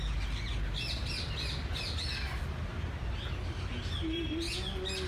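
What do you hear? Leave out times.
Many birds in a zoo aviary calling at once: short, repeated squawks and chirps that overlap throughout, over a steady low rumble.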